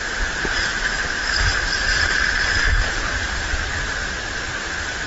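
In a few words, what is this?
rifle handling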